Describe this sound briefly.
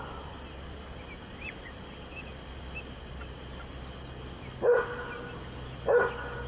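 Six short animal calls, spaced irregularly, two of them in a quick pair, over faint high chirping.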